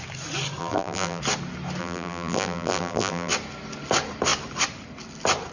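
Kitchen knife chopping green onion leaves into small rings on a plastic cutting board: about a dozen crisp, unevenly spaced knocks of the blade on the board, the loudest near the end.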